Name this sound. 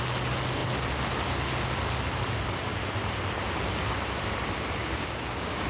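engine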